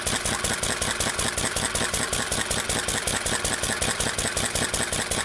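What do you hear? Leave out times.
IHC McCormick-Deering 1-1/2 HP single-cylinder stationary gas engine running at a steady speed, firing with a rapid, even beat.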